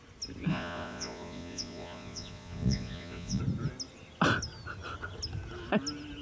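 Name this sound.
bird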